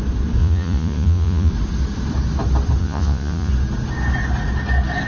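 Steady low rumble of a rubber raft riding a water rapids ride, with a thin steady whine coming in a little past the middle.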